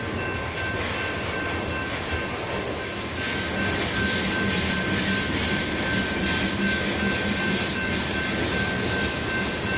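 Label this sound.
freight train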